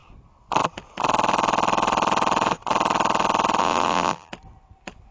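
Airsoft rifle firing on full auto: two long bursts of about a second and a half each, with a short break between them and a brief blip just before.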